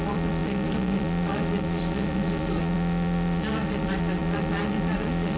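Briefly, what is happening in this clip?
Loud, steady electrical mains hum in the audio feed, with a voice faint beneath it.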